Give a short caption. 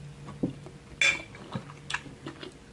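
Close-up mouth sounds of a person eating baked chicken: wet lip smacks and chewing clicks.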